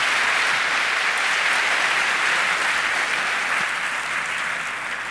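Audience applauding: a dense, even clapping of many hands that dies away near the end.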